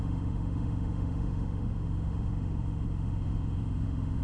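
Harley-Davidson Sportster Forty-Eight's air-cooled V-twin engine running at a steady cruising speed, heard from the rider's seat, its pitch holding level.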